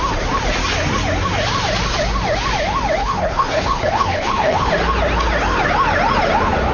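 Emergency-vehicle siren in a fast yelp, its pitch rising and falling about four times a second. It grows stronger through the middle and fades near the end. Under it runs a steady low rumble of ride noise.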